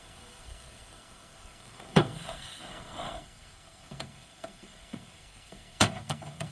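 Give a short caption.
Cookware being handled over a steady background hiss.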